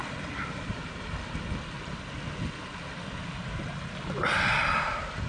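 Wind buffeting the microphone in a steady low rumble, with one brief louder hissing sound about four and a half seconds in.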